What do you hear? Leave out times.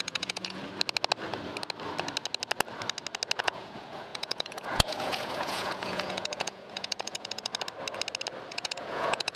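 Hultafors chopping axe hewing a wooden spoon blank on a chopping block: rapid runs of sharp chopping knocks with short pauses between them. The footage is sped up, so the strokes come quicker than real time.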